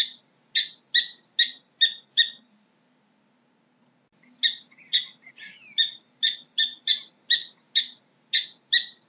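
Prairie dog giving its repeated alarm bark: a fast series of short, sharp, high chirps, about three a second. The chirps stop for about two seconds roughly two and a half seconds in, then resume in a longer run.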